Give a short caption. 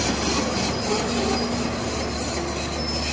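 Heavy excavator machinery working: a steady engine and hydraulic din with metallic squealing and clanking.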